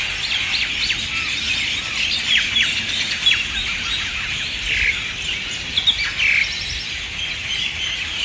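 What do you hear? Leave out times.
Many small birds chirping and twittering continuously in high, quick notes, with a few louder calls standing out now and then.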